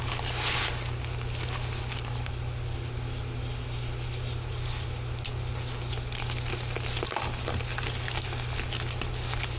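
A soft, powdery pink block crumbled and crushed between the hands into loose powder: a steady soft crunching patter with a few small ticks and one sharp snap about two-thirds of the way through. A steady low hum runs underneath.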